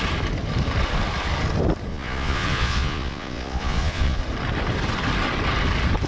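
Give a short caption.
Wind buffeting the microphone as a steady low rumble, under skis scraping across snow in rhythmic turns.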